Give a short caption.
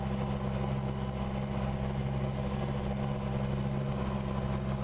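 Ursus 1014 tractor's turbocharged diesel engine pulling steadily under load while ploughing, a steady drone heard from inside the cab. The camera's microphone distorts the sound heavily.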